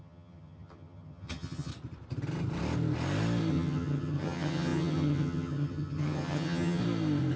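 Kawasaki KLX110 pit bike's single-cylinder four-stroke engine picking up about a second in, then revved up and falling back three times. The exhaust is misfiring, which the rider puts down to the carburetor.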